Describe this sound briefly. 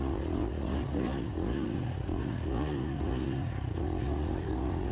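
Off-road dirt bike engine heard on board, revving up and falling back over and over as the throttle is worked, with occasional knocks mixed in.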